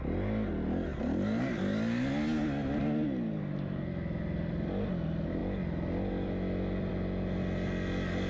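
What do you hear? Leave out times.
Dirt bike engine running under riding, its revs rising and falling as the rider accelerates and eases off, with a few brief bursts of hiss.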